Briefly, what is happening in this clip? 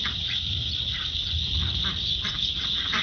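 A flock of ducks calling in many short notes, over a steady high-pitched insect chorus, with a low rumble of wind on the microphone.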